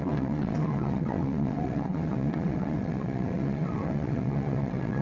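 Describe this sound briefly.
Interior running noise of a c2c Class 357 Electrostar electric multiple unit under way: a steady rumble of wheels on rail with a faint steady whine over it.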